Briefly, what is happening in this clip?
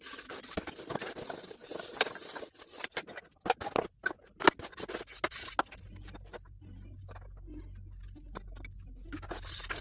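A brush scrubbing degreaser-softened oil grime off an aluminium Mercedes M272 oil filter housing, with some scraping against the metal.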